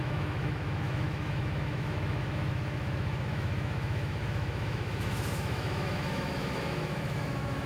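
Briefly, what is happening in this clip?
A train in motion.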